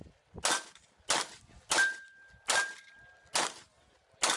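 Glock 17 9mm pistol firing a steady string of about six shots, roughly one every two-thirds of a second, at steel targets. Hits clang on the steel, and after a couple of the shots a plate rings on with a thin steady tone.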